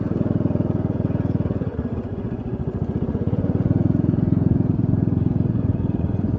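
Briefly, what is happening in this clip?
Motorcycle engine running as the bike rides along a dirt track.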